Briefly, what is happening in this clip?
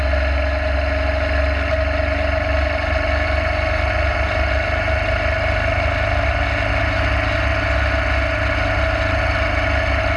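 Motorcycle engine running at a steady cruise with wind and road noise from riding.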